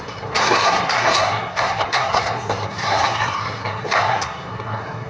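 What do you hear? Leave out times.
A Hitachi demolition excavator breaking up a house.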